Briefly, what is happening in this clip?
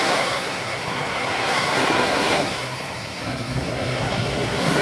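Small surf breaking on a sandy beach.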